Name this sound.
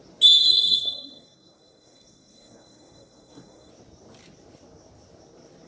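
whistle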